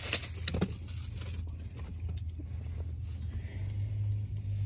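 Mixed peanuts being crunched and chewed, with a few sharp crackles about half a second in, over a steady low hum.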